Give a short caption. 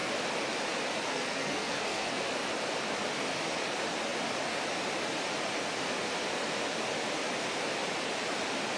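Waterfall and the stream at its foot: a loud, steady rush of falling and churning water.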